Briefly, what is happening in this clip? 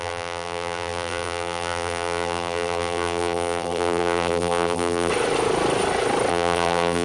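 Airbus Helicopters H135 twin-turbine helicopter running, rotor and engine noise with a steady high whine.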